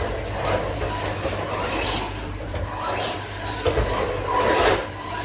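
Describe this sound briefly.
RC monster truck's brushed RC390 motor and tyres scrubbing on the floor in short bursts of throttle.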